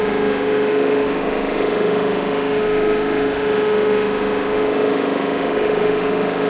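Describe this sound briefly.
A steady hum made of a few held tones, one standing out above the rest, over a faint hiss.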